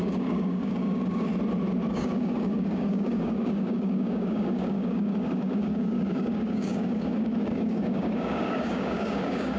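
Rome Metro train running through a tunnel, heard from inside the car: a loud, steady rumble of the wheels and running gear with a faint whine over it. A higher whine comes in near the end.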